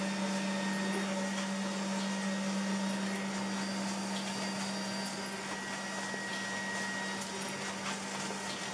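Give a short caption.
Horizon VAC-100 suction-feed collator tower and SPF-20 stitcher-folder bookletmaker running: a steady motor and air-blower hum under rapid mechanical clicking and clatter of sheets feeding and booklets being stitched and folded.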